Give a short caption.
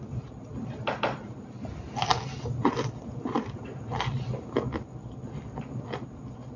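Biting and chewing hard, crunchy chunks of cornstarch packed and hardened in a water bottle, close to the mic.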